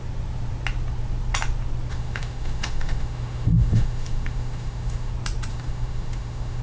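Small, sharp clicks and taps of metal screwdriver tips against the parts of an opened Penn Spinfisher 5500SS spinning reel as the main gear and shaft area is pried at, with one dull thump about three and a half seconds in as a screwdriver is set down on the table.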